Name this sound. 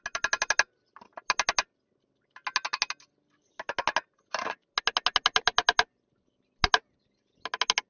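drill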